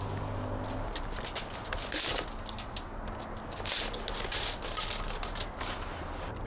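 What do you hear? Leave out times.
Metal clicks and clinks from a rotisserie spit's clamps, thumbscrews and rod as they are loosened and handled.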